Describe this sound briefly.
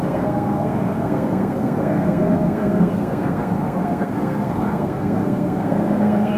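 Steady low background rumble with faint, shifting tones running under it and no distinct knocks or taps.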